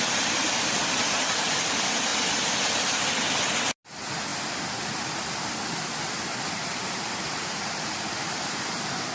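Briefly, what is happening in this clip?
Shallow rocky river rushing over boulders in white-water rapids: a steady rush of water.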